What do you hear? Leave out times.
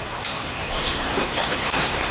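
Songbirds singing: repeated rapid trills and short downslurred chirps over a steady background hiss, with scattered sharp ticks.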